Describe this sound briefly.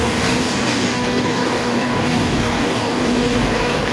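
Intermodal freight train of highway trailers on flatcars rolling past: a steady, loud noise of steel wheels on rail, with a steady droning tone running under it.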